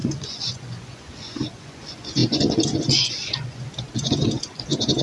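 A coin scratching the coating off a scratchcard in short bursts of quick strokes with brief pauses between, the fastest run near the end.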